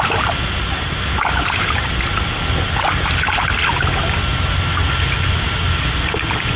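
Hands dipping and swishing in shallow pond water at the bank, as in rinsing, in about four short splashy bursts: soon after the start, about a second in, around two and a half to three and a half seconds in, and a small one near the end.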